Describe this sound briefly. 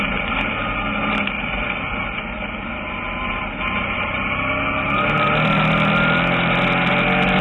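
A dirt-track Crate Sportsman race car's engine, heard from inside the cockpit, under racing power.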